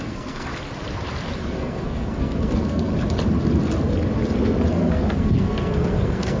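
Wind rumbling on the microphone over the sea, growing louder about one and a half seconds in, with a few faint ticks.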